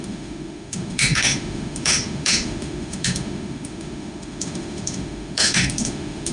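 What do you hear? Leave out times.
Computer keyboard keystrokes: typing in irregular clusters of clicks with pauses between, as a sentence is typed and a misspelled word corrected.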